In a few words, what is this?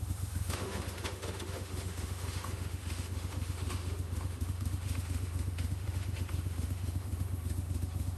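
boat motor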